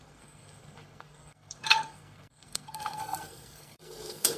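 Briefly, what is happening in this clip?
A spatula stirring and scraping in a metal pan, with scattered clicks and knocks, as onions and cashews fry and sizzle in oil.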